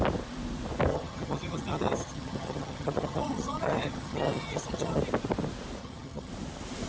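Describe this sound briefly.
Wind buffeting the microphone on the open deck of a moving ferry, over the rush of its churning wake, with a steady low hum from the ship.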